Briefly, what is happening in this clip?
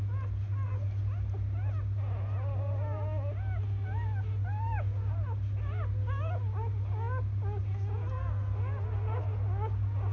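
Newborn Labrador Retriever puppies squeaking and whimpering.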